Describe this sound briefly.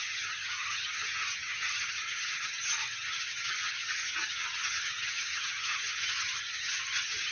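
Steady rain falling: an even hiss with many fine taps of drops.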